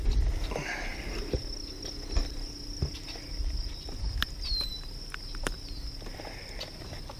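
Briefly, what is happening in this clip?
Outdoor ambience of a steady high insect drone, with short falling bird chirps now and then.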